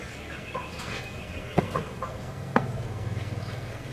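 Meat cleaver chopping through a duck onto a wooden chopping block: three sharp chops, at the start, near the middle and a second later, with lighter knocks between. A steady low hum joins in the background in the second half.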